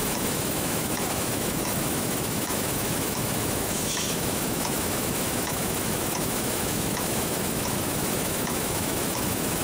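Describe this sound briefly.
Siemens & Halske electric pendulum master clock, built 1926/1927, ticking in an even rhythm.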